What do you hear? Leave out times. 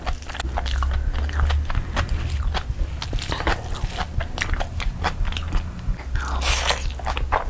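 Close-miked chewing of a mouthful of chicken mandi biryani eaten by hand: a dense, irregular run of short mouth clicks and smacks.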